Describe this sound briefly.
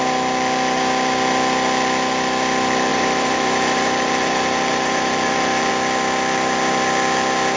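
Homemade iron-core axial flux pulse motor running, a steady whine made of several pitches over a hiss.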